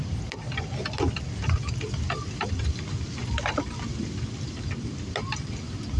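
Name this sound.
thunderstorm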